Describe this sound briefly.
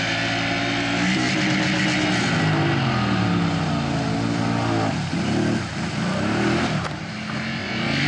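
Quad bike (ATV) engine revving up and down repeatedly as it drives through a muddy water hole, the pitch rising and falling several times with each throttle blip.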